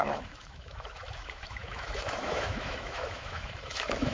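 Shallow sea water splashing and sloshing as a man swims breaststroke through small waves, with a low rumble of wind on the microphone.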